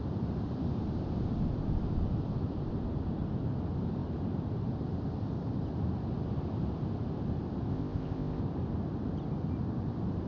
Unnamed Road, Prestatyn, UK - Reed Bed and Dunes, Lower Gronant
Late evening recording between reed beds and dunes at Gronant, Clwyd. Recorded on a Tascam DR-40 using the on-board microphones as a coincident pair with windshield.
9 August